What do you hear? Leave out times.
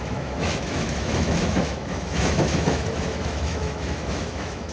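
A 1989 Tatra T6B5SU tram under way, heard from inside the passenger cabin.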